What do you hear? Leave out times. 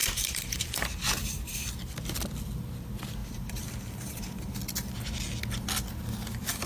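Hands handling a homemade cardboard-and-paper fire alarm pull station during its reset.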